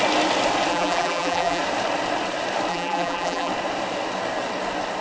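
Thermomix food processor running at high speed, its blades chopping a thick mixture of soaked dried chickpeas, garlic and spices while a spatula pushed through the lid opening works the mixture onto the blades. A loud, steady mechanical noise.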